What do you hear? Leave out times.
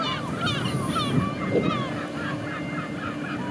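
A flock of waterfowl calling: many short, overlapping calls.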